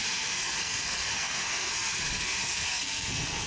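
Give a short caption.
Boeing 737 airliner's CFM56 jet engines running at low thrust as it taxis and turns on the runway.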